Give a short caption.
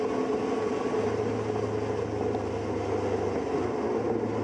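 Motorcycle engines running at road speed, their note slowly rising and falling with the throttle over wind and road noise.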